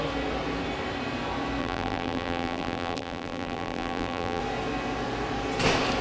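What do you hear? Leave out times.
Steady machinery hum made up of several steady tones.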